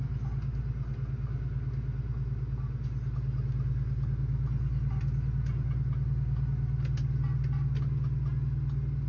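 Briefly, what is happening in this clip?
Cummins ISX diesel engine of an International Prostar truck running steadily with a deep drone.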